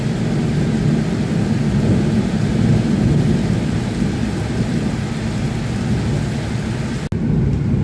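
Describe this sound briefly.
Thunder rolling in long, low rumbles during night rain.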